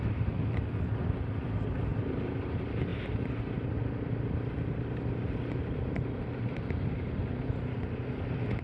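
Bajaj Pulsar RS200's single-cylinder engine running at a steady cruise, its pitch holding level, under a heavy rush of wind and road noise.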